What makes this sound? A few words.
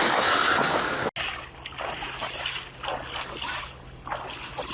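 shotgun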